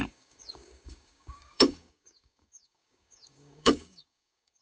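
Two sharp metallic strikes about two seconds apart: a hammer driving an iron wedge into a log to split it.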